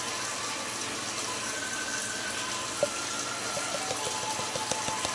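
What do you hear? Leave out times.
Small wet squishing clicks as a cut-open squishy glitter bouncy ball is squeezed by hand.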